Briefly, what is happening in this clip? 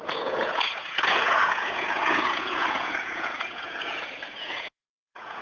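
Skateboard wheels rolling on asphalt, with sharp clacks of the board.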